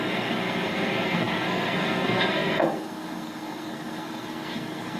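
A thrown hatchet hitting a wooden board: one short, sharp thunk about three seconds in, over a steady hum and hiss. It is heard as an old tape played back through a television speaker.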